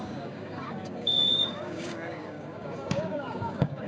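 Referee's whistle blowing one short, steady blast, then two sharp slaps of hands hitting a volleyball, a serve and then its dig, under steady crowd chatter.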